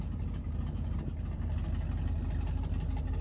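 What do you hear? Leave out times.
The 366 cubic-inch gas V8 of a 1976 Chevrolet C70 grain truck running steadily with the grain box raised on its hoist.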